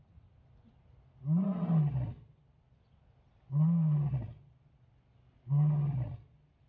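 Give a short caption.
Male lion roaring in a full bout of about seventeen calls.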